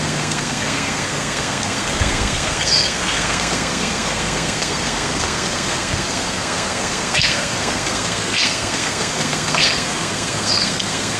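Steady outdoor background hiss with a few short, high bird chirps: three sharp ones about a second apart just past the middle, and a couple of faint notes elsewhere.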